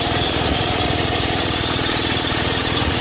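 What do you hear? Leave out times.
John Deere Variable Speed garden tractor's engine being restarted.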